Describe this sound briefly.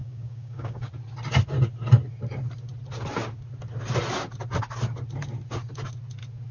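Scattered rustles, scrapes and light knocks of hands fitting a model retaining wall along a slot car track, over a steady low hum.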